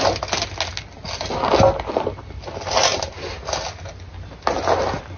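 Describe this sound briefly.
Footsteps shuffling and crunching on gravel, mixed with rustling and handling noises, in irregular bursts.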